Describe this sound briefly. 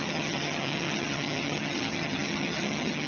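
Steady rushing noise with no distinct events, even and unchanging throughout.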